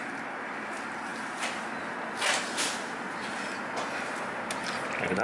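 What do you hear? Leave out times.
Kitchen shears snipping through a giant isopod's hard shell and legs.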